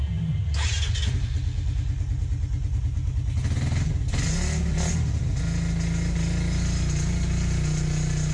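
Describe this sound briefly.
Suzuki Raider 150 carburettor model's single-cylinder four-stroke engine, bored up to 167cc with a JVT 66 mm kit, running steadily and freshly started after the rebuild. The throttle is blipped.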